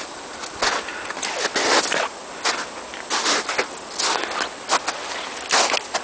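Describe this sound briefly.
Footsteps crunching in snow.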